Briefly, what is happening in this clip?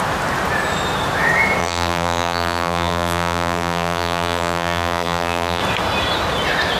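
Open-air ambience: a steady low background noise with scattered short bird chirps and calls.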